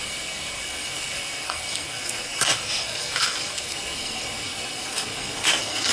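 A few sharp clicks and scrapes from a potter handling a clay pot and a thin wooden modelling tool: one loud click about two and a half seconds in, a smaller one soon after, another loud one near the end followed by a quick run of small ticks, over a faint steady hiss.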